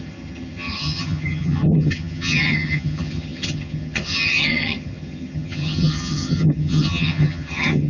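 A gazelle fawn bleating in distress as cheetahs seize it. About five wavering, high-pitched bleats, each about half a second long, come roughly every one and a half seconds.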